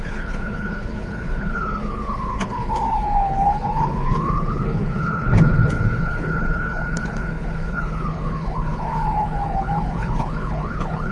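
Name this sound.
siren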